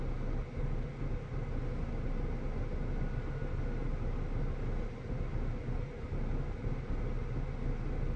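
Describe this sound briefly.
A car idling, heard from inside its cabin as a steady low rumble.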